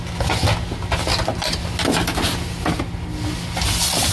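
Plastic blister trays in sterile peel pouches being handled on a steel table: scattered crinkles and light taps, with a brief rustle of the packaging near the end.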